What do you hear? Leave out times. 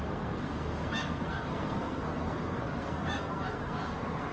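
Several short crow calls over a steady low city traffic rumble.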